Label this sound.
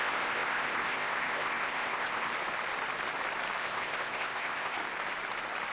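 audience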